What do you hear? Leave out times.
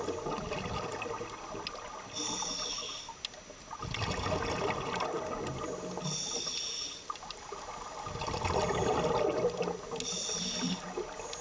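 Scuba regulator breathing underwater: a short hiss at each inhale.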